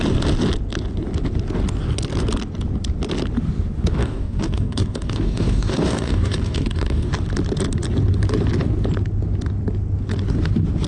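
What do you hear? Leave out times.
Clear plastic bag crinkling and rustling as it is handled with a caught fish going into it.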